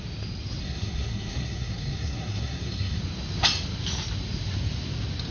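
Steady low rumble of road traffic, with a few sharp clicks and knocks from pressure-washer parts being handled, the loudest about two thirds of the way through.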